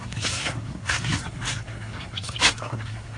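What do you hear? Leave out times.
Thai Ridgeback dogs panting close by, with many short, scattered clicks and rustles as they move and sniff around.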